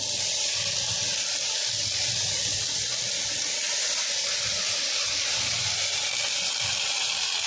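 Wire-feed MIG welding arc struck on steel: a sudden onset, then a steady, loud hiss as the wire burns in with a shower of sparks, over a low hum.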